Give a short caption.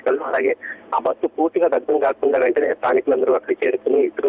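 Speech only: a man reporting in Telugu over a telephone line, the voice narrow and thin.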